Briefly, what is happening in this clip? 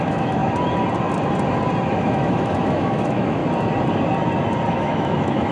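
Steady road and wind noise inside a car cabin at highway speed, tyres running on wet pavement, with scattered light ticks.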